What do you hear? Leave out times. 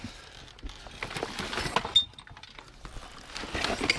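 Salvaged junk being shifted and rummaged through in a pile: an irregular run of knocks and light clinks of hard objects, with rustling.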